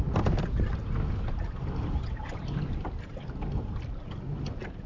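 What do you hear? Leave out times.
Kayak moving on the water: water lapping and splashing against the hull in irregular small slaps, with wind buffeting the camera microphone.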